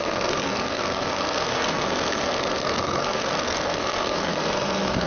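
Steady, even hiss with a thin, constant high whine over it and one faint click about five seconds in.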